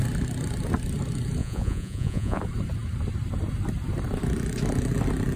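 Motorcycle riding sound heard from on the bike: engines running at road speed with a steady rush of wind across the microphone.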